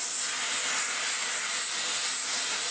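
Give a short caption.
Spray welding torch flame hissing steadily while fusing weld onto the combustion chamber of a cast iron Ford FE 390 cylinder head.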